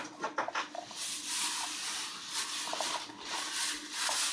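Handling noise: light rustling with a few soft clicks and taps as a mustard-coated metal tube is turned and set down in a plastic tub on filter padding.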